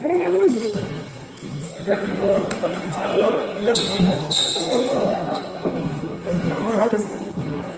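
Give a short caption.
Basketball bounced on a sports hall floor, with sneaker squeaks and echoing voices during a free-throw stoppage.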